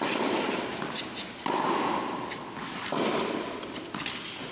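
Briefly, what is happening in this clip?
Tennis rally on an indoor hard court.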